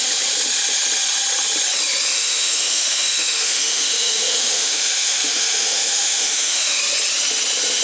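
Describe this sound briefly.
DeWalt cordless drill spinning a paddle mixer through self-leveling floor underlayment in a plastic bucket, with a steady motor whine.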